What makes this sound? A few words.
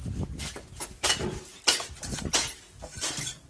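knocking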